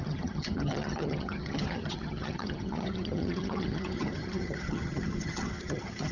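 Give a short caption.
Wind buffeting the microphone and water slapping against a boat's hull.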